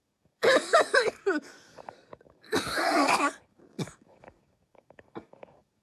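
A girl coughing loudly in two bursts, one about half a second in with her voice audible in it and a harsher, breathier one about two and a half seconds in, followed by a few faint short clicks.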